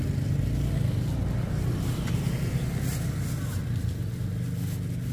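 A motor vehicle engine running steadily, a low even hum. Through the middle, thin plastic bags of oranges rustle briefly as they are handled and tied.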